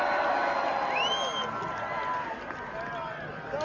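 Large outdoor concert crowd cheering and shouting between songs. It is loudest at the start and slowly dies down, with a high rising whistle from the crowd about a second in.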